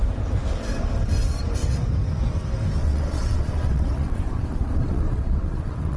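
Tram rolling past along street rails, with brief higher-pitched squeals or clanks in the first few seconds, over heavy low rumble from wind on the microphone.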